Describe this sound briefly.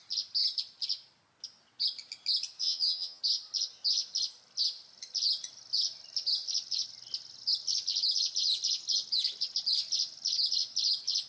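Small songbirds chirping.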